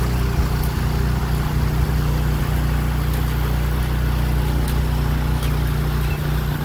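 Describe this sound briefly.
Rear-tine rototiller's small gasoline engine running steadily under load while it tills sand into clay soil.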